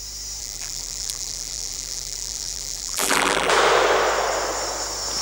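A single shot from a Rossi Circuit Judge .44 Magnum revolving-cylinder rifle, about two and a half seconds in, followed by a long rolling echo that fades away over about two seconds.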